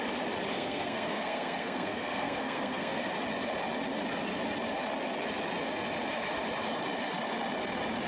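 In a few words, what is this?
steam train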